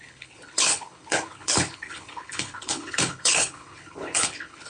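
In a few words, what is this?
spatula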